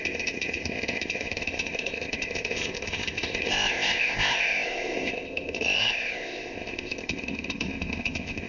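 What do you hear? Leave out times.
Husqvarna 372XPW two-stroke chainsaw, its carburetor and chain still being dialed in, revved up and dropped back again and again.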